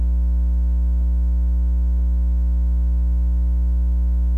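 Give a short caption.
Steady electrical mains hum with a ladder of overtones, unchanging throughout.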